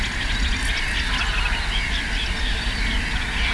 workum: bird sanctuary - the city, the country & me: birds vs. planes
cries of all kinds of birds
the city, the country & me: june 29, 2015
Workum, Netherlands, 29 June 2015, 22:39